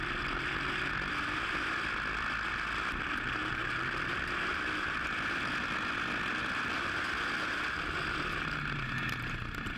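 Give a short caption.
WISSOTA modified dirt-track race car's V8 engine at racing speed, recorded onboard.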